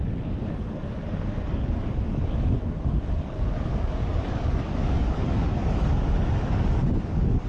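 Wind buffeting the microphone of a camera carried by a moving skier, a loud, ragged rumble, over the hiss of skis sliding on snow.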